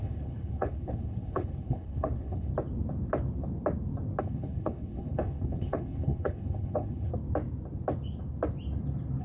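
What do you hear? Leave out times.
Handling noise: cloth rubbing over the microphone as a low rumble.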